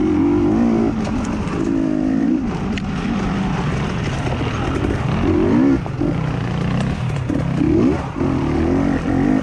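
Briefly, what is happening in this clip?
Racing engines running at high revs, their pitch repeatedly climbing and falling as they accelerate and back off.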